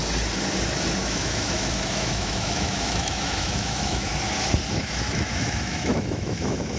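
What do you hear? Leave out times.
Engines of a pack of karts running past together.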